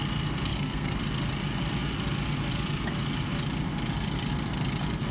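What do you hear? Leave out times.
Small gasoline engine of a portable hydraulic rescue-tool power unit running steadily at constant speed.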